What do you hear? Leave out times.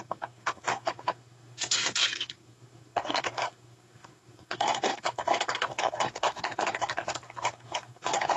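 Quick runs of light tapping as ink is dabbed through a stencil onto a paper journal page.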